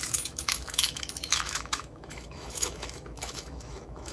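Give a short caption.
Handling noise as small leather goods (a key holder and a card holder) are pushed into the compartment of a small monogram canvas handbag: many small clicks and rustles.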